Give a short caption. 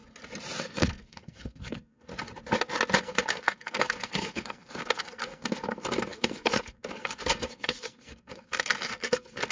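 Plastic and cardboard toy-car packaging being opened and handled to free a Majorette die-cast car: a long, uneven run of rustling and crackling handling noises.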